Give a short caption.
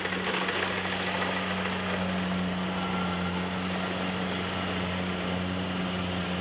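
Kubota combine harvester's diesel engine running steadily with a low, even hum.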